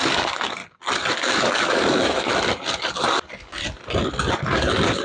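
Stiff wrapping paper, white freezer paper and brown butcher paper, crinkling and tearing as a paper-wrapped package is pulled open by hand. The rustling is loud, with a brief pause about a second in and another just past the middle.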